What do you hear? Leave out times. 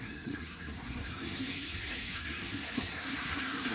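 Low road rumble and engine hum inside a moving car.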